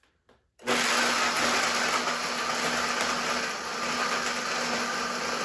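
Vitamix blender switched on about half a second in, crushing ice with rum and piña colada mixer into a frozen slush, then running steadily with a constant low hum under the whirring.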